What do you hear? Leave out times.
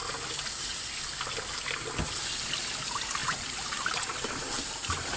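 Tap water running into a stainless steel sink while hands wash and rub raw chicken feet in a bowl and strainer of water.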